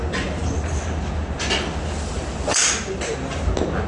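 A golf club head striking a ball off a hitting mat, one sharp crack about two-thirds of the way in. A fainter click comes about a second before it.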